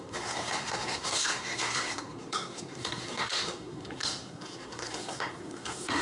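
A cardboard perfume box being unboxed by hand: the inner tray sliding and the cardboard rustling, with several sharp clicks as the bottle is taken out.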